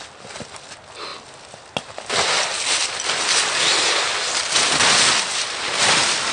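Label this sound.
tent fabric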